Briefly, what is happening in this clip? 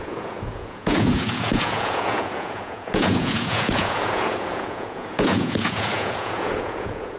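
Piromax PXB2413 19-shot, 30 mm fireworks battery firing.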